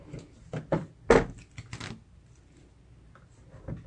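Scattered light clicks and taps of a plastic square ruler and a plastic stencil being handled against a chalkboard frame, with one sharper knock just over a second in.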